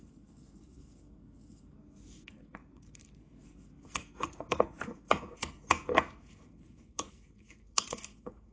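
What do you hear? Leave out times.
Kitchen handling sounds: clusters of short, sharp clicks and knocks from a utensil on a ceramic bowl and from containers being set down.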